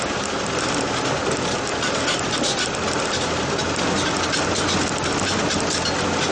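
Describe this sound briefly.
Off-road vehicle driving slowly over a rough, rutted dirt track.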